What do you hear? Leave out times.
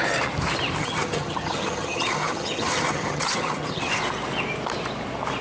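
Footsteps on gravel and grass, a scatter of light, irregular crunches and clicks.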